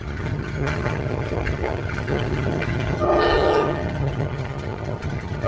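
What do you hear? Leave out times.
ALCo RS11 diesel locomotive sounding its multi-note air horn in the grade-crossing pattern: long, long, short, long. Between the blasts comes the steady rumble of the passing freight train's wheels on the rails.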